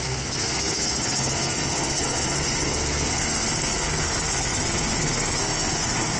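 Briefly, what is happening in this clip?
Los Angeles County Fire Department Black Hawk-type helicopter running on the pad with its main rotor turning at power, building toward lift-off.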